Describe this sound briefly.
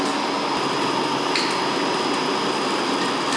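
Two-roll rubber mill running, a steady machine hum with a few brief sharp sounds.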